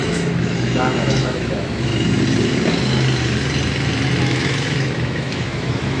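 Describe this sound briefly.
Electric arc welding on steel, a steady crackle and hiss that breaks off briefly a couple of times, with men talking over it.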